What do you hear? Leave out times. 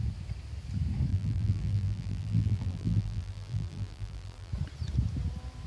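Wind buffeting the microphone.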